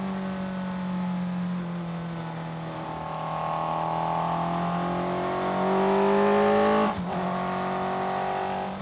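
Suzuki Hayabusa inline-four motorcycle engine in a Raptor R kit car, heard from onboard at racing speed. The revs climb under acceleration, loudest about seven seconds in, then cut off abruptly for an upshift and pull on at a lower pitch.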